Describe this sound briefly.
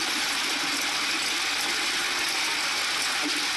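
Heavy rain drumming on a moving vehicle's roof and windscreen, a dense, steady rattling hiss, with the vehicle's engine running underneath.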